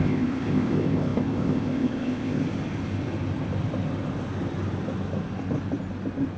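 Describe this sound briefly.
Passenger coaches of a departing train rolling past close by.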